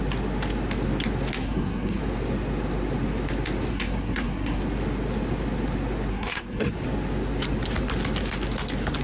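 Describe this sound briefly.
A deck of oracle cards being shuffled by hand.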